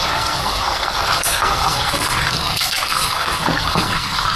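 Rice and vegetables bubbling at a boil in a pot of water, with scattered small pops. A wooden spoon stirs through the pot near the end.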